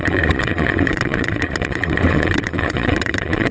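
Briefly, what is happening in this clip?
Classic scooter engine running steadily under way on a gravel road, mixed with wind on the microphone and the rattle and knocks of gravel and bumps under the wheels.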